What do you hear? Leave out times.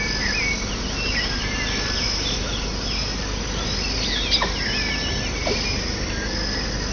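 Rainforest ambience: many birds calling and chirping in short, overlapping phrases over a steady high hum of insects.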